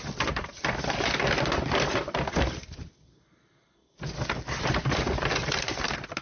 Sound effects > Objects / House appliances
OBJBag-Samsung Galaxy Smartphone, CU Paper, Fold, Unfold Nicholas Judy TDC
A paper bag folding and unfolding.
paper, bag, Phone-recording, unfold, fold, foley